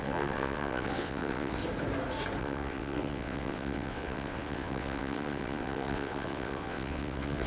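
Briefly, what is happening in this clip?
Supermarket crowd noise: indistinct shoppers' chatter over a steady low rumble.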